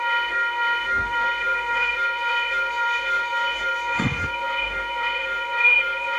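Railway level-crossing warning bell ringing steadily, struck about twice a second, signalling an approaching train. Around the middle a bird gives a quick run of high, falling chirps, and there is a brief low thump a little after three and a half seconds in.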